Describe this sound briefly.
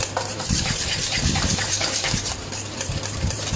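Wire whisk scraping and clinking steadily round a stainless steel bowl, hand-whisking a thick, still-lumpy batter, with a few low knocks of the bowl against the pan beneath it. A steady low hum runs underneath.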